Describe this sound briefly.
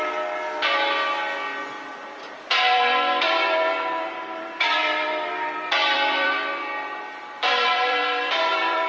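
Church bells of the campanile of San Martino at Tribano ringing.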